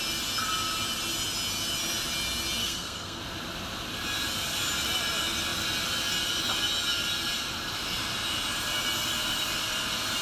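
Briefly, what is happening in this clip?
Loud, steady industrial noise in a large steel-fabrication shop, an even rumble and hiss from machinery.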